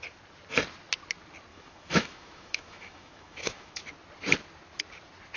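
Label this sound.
ferro rod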